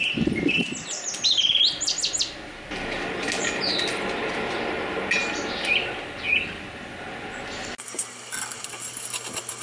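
Small birds chirping in short rising calls, with knocks and clicks of the steel tow-bar beam and its bolts being handled against the car body, and a run of quick clicks near the end.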